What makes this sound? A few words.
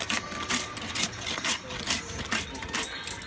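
ice shaver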